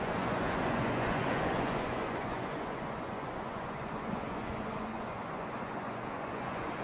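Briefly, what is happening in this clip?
Sea waves washing in at the shore.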